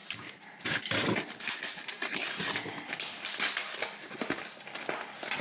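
A plastic blister pack being torn open by hand: the cardboard backing rips and the stiff plastic crackles and clicks in irregular bursts.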